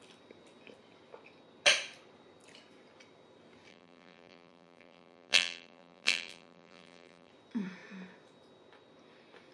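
Metal fork clinking sharply against a ceramic plate three times, with faint mouth and chewing sounds between and a brief hummed "mm" near the end.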